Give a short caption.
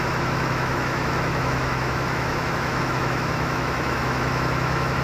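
A river cruise boat's engine running steadily, heard from the deck as a constant drone with an even, regular throb low down.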